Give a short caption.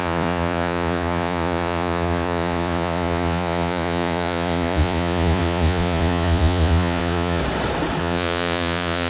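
Steady rush of water from a rocky creek and waterfall, a continuous even noise.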